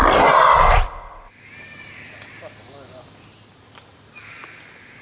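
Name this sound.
roar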